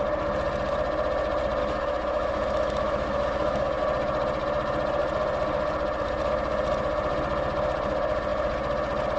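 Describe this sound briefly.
Domestic sewing machine running steadily at speed, needle stitching through the layered quilt during free-motion quilting.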